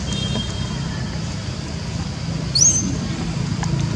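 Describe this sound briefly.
Steady low hum of an idling or passing engine.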